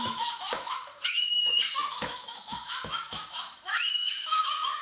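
A baby laughing in a long run of short, repeated giggles.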